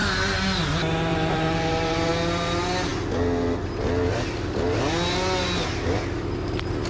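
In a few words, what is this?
engine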